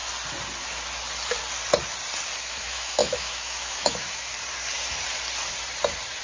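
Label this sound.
frying vegetables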